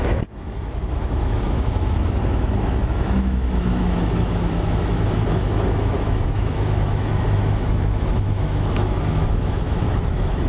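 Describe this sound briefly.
Motorcycle engine running steadily while riding through town traffic, with road and wind noise.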